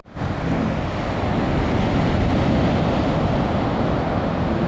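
Ocean surf breaking on a sandy beach, a steady rush mixed with wind buffeting the microphone; the sound drops out for an instant about a quarter second in.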